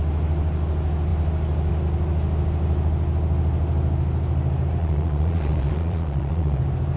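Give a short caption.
City bus engine heard from inside the cabin as the bus pulls away from a stop and gathers speed: a loud, steady low rumble.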